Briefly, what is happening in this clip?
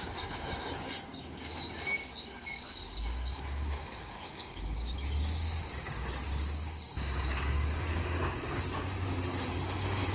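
Heavy diesel earthmoving machinery at work.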